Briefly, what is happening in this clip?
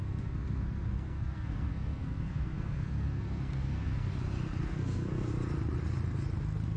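Road traffic: motor vehicle engines running and passing.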